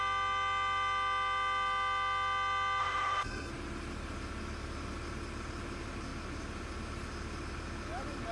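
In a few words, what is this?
car horn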